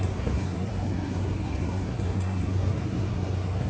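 A steady low hum in the room, with a few faint ticks of a metal lid ring being screwed down tight on a glass canning jar.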